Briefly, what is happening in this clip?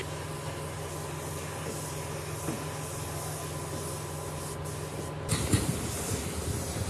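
Gravity-feed air spray gun hissing steadily as it sprays a finish coat onto wood, over a low steady hum.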